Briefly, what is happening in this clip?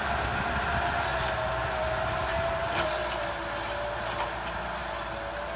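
Kubota M6040SU tractor's diesel engine running steadily under load while ploughing, with a whine that wavers slightly in pitch over the engine note.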